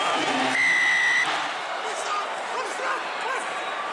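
Rugby referee's whistle: one steady blast of under a second, about a second in, over the hubbub of a stadium crowd.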